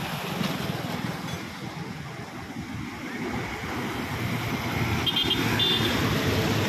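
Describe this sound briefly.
Road traffic with an MSRTC bus passing close.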